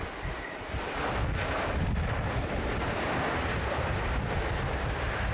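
Boeing 747-400D jumbo jet landing on a wet runway: a broad jet roar that swells about a second in and holds, with strong gusty wind buffeting the microphone.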